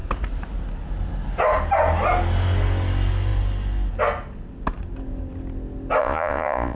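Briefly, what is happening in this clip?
Computer keyboard typing in scattered clicks.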